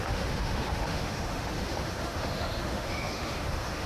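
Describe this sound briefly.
Four GEnx jet engines of a Boeing 747-8F freighter during landing rollout.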